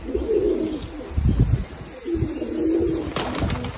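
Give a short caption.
Domestic pigeons cooing, several low coos one after another.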